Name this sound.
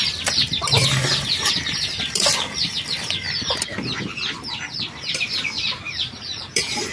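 bird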